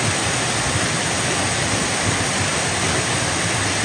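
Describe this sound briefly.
Steady, even rush of stream water cascading down rock slabs into a pool.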